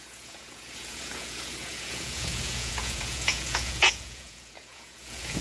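Diced onion and bell peppers sizzling as they sauté in a frying pan, stirred with two wooden spatulas. A few sharp clicks of the spatulas against the pan come in the middle.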